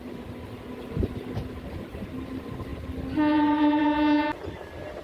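Passenger train running along the track, its rail noise heard from an open coach doorway, with one loud locomotive horn blast of about a second a little past the middle.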